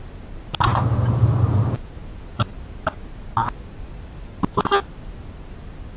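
Scattered keystrokes on a computer keyboard: single clicks spread out, with quick runs of keys about half a second in and again around four and a half seconds in. A low, muffled sound lasting about a second comes with the first run.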